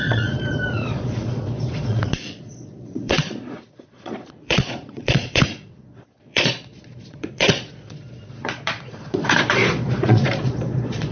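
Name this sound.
woodworking tools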